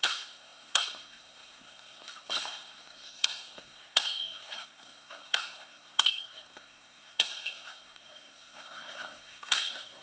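Sharp chopping blows struck into the base of a standing bamboo culm, about one a second at an uneven pace, each with a short hollow, high ring from the bamboo.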